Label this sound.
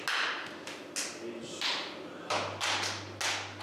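slaps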